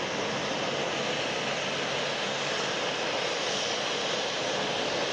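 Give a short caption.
Boeing 737-800's CFM56-7B turbofan engines at taxi power: a steady jet whine over a broad rush, growing slightly louder as the aircraft draws nearer.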